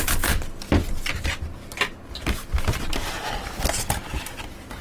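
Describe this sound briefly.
Plastic shrink wrap being slit and torn off a trading-card box, with several bursts of tearing and crinkling and small clicks and knocks as the box is handled and opened. The longest tearing burst comes a little past the two-thirds mark.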